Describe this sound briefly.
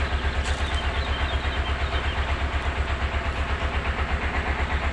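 Single-cylinder dompeng diesel water-pump engines running steadily somewhere off in the fields, a low drone with a rapid, even beat, pumping water to irrigate rice paddies in the dry season. A few faint, sharp snaps of dry bamboo litter are heard now and then.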